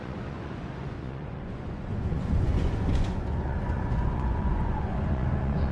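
Interior of a moving city bus: a low engine and road rumble, with a faint steady whine that drops in pitch about four and a half seconds in and a single click. This comes in about one and a half seconds in, after quieter street noise.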